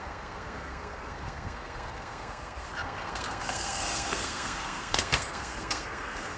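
BMX bikes rolling over paving, a steady rumbling hiss with a few sharp knocks about five seconds in.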